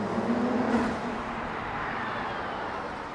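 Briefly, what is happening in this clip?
Steady traffic noise on a wide city road.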